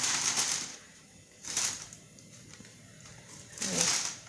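Plastic bag rustling and crinkling in three bursts as the stiff aloe vera leaves inside are shifted: at the start, about two seconds in, and near the end, the last with a short low pitched sound.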